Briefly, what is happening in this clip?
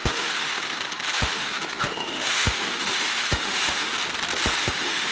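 Aerial fireworks display: a dense, continuous crackle from crackling stars, punctuated by repeated sharp booms as shells burst, about a dozen of them.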